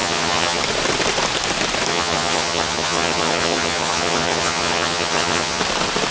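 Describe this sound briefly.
Tomahawk steak sizzling on a hot campfire grill grate with the wood fire crackling beneath: a steady hiss peppered with many small pops and crackles.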